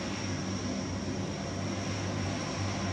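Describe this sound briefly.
Two P-3K2 Orion turboprops taxiing, their four-engine Allison T56 turboprops running at ground idle: a steady low drone of the propellers with a high turbine whine over it.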